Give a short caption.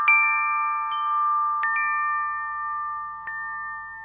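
Wind chime ringing: several tones struck at random and left to ring on, overlapping one another.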